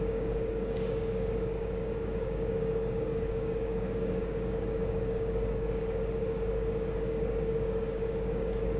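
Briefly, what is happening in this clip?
Steady machine hum: one constant mid-pitched tone over a low rumble.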